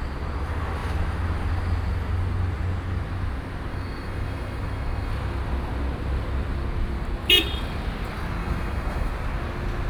Traffic Sound, Next to the railway
Sony PCM D50+ Soundman OKM II